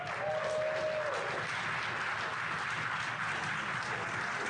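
Crowd cheering and applauding, with a held whoop about half a second in, celebrating confirmation of Falcon 9's stage separation.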